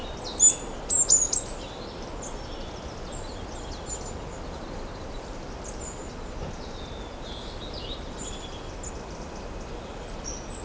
stromboli, ginostra - evening birds
evening ambience, autumn on stromboli